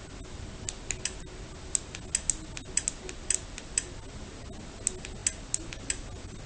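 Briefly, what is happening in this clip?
Small buttons on a budget action camera clicking as they are pressed to step through its settings menu: quick, sharp clicks in runs of three to five presses with short pauses between runs.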